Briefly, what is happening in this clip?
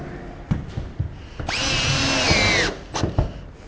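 Cordless drill driving hex-head roofing screws through corrugated steel roof sheeting.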